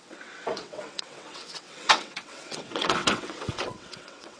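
A run of short knocks and clicks, with the sharpest about two seconds in and a cluster of them about three seconds in.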